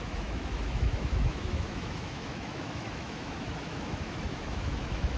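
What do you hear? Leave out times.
Heavy rain pouring down steadily as a dense, even hiss, with uneven low rumbling surges underneath.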